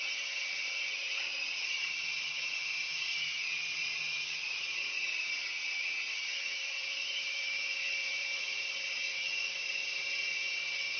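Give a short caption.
Small electric RC helicopter flying, its motor and rotors making a steady high-pitched whine that wavers slightly in pitch as it hovers and moves.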